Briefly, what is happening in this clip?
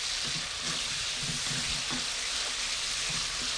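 Sauce and food sizzling in a hot steel wok while a metal spatula stirs and scrapes through it.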